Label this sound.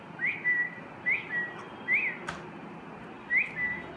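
whistling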